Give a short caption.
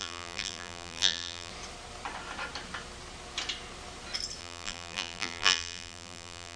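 Hand wrenches working on steel bolts in a steel frame: irregular metallic clicks, clinks and taps as the tools are fitted, turned and repositioned, coming in clusters with short pauses between.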